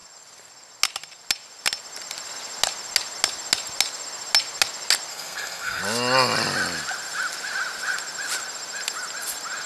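A hammer taps a flat-bladed screwdriver into the encrusted groove of a Civil War iron artillery shell, chipping out the corrosion. There are a few light taps, then a run of about eight sharp strikes over two seconds. A short low groan follows near the middle.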